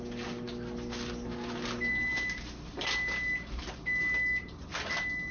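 A microwave oven's running hum cuts off about one and a half seconds in, followed by four evenly spaced beeps about a second apart, the signal that its cycle has finished. Plastic bags crinkle as they are handled.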